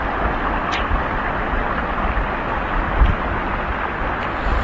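Outdoor ambience: a steady rushing hiss, with wind buffeting the microphone in low, uneven gusts.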